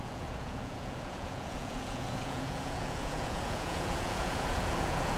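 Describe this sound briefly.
Mercedes-Benz GLE SUV driving: a steady mix of engine and tyre-on-road noise.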